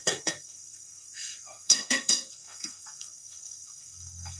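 Oiled hands rolling minced mutton into kofta balls, with short clinks and wet slaps: three quick ones at the start and three more about two seconds in.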